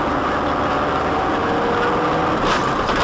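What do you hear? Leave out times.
Steady engine and road noise of a car driving, recorded from inside the cabin by a dashcam, a loud even rush.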